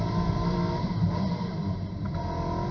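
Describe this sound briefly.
Corvette GT2 race car's V8 engine heard from inside the cabin, accelerating hard and running up through the gears with repeated rising sweeps and drops in pitch.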